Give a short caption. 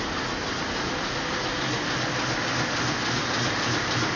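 Print-shop machinery running: a steady, dense mechanical clatter and hiss.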